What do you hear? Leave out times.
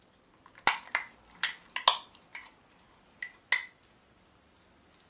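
Spoon and glass jar clinking and knocking against a glass mixing bowl as green seasoning is spooned into the jar.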